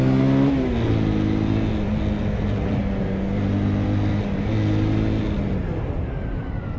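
Bajaj Pulsar 220F's single-cylinder engine pulling hard under acceleration. Its note drops about half a second in, holds steady, then fades near the end.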